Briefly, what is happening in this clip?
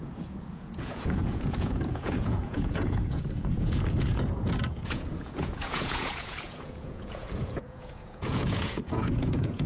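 Wading splashes in shallow creek water beside a kayak, with sloshing and dull thunks of the hull and paddle, coming in two louder stretches.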